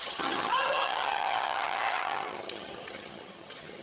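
A couple of sharp table tennis ball clicks, then a loud shout over crowd cheering in a large hall that swells about half a second in, holds for about two seconds and fades away.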